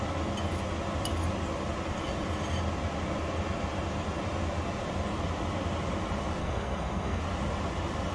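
Metal fork clinking against a ceramic bowl, five quick taps near the end, as raw egg yolks are broken into cooked rice. Fainter clicks of a spoon on the bowl come a second or two in, over a steady low hum.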